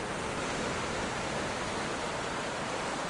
頭城鎮石城里, Yilan County - Standing on the banks
Standing on the banks, Coastal, Sound of the waves
Zoom H6 MS mic+ Rode NT4